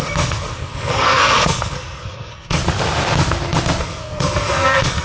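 Aerial fireworks going off: a string of sharp bangs from bursting shells, with a spell of crackling about a second in and a short lull near the middle.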